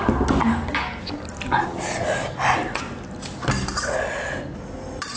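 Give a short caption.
Metal spoon scraping and clinking against a stainless steel bowl and plate, in irregular strokes while scooping up noodles.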